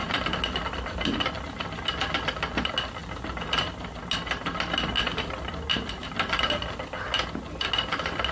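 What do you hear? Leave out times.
Wooden spinning wheel running as merino wool is spun, its treadle, wheel and flyer giving a steady run of small clicks and knocks.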